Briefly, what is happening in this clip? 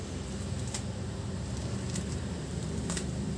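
Rubber bands being pulled off the necks of plastic mushroom fruiting bags.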